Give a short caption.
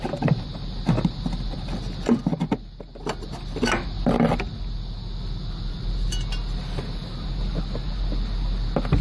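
Irregular clicks, knocks and scrapes as hands work the plastic fuel pump module loose from the fuel tank opening and lift it out.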